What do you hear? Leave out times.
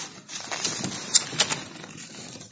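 Sheet of paper rustling and crinkling with scratchy clicks as a hamster scrabbles over it. The sound comes in irregular spells with a few short pauses.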